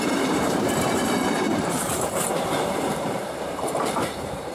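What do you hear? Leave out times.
Passenger carriages of a steam-hauled heritage train rolling past close by on narrow-gauge track, wheels clicking over the rail joints.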